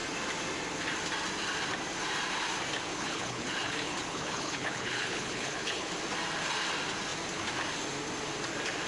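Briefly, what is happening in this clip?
Steady metallic rattling and clatter of a production line: steel seat-belt parts on a wire-mesh conveyor belt, with the machinery running underneath.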